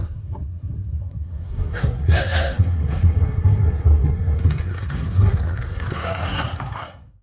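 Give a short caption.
Hot water poured from a steel pan into a bowl of dried red chillies.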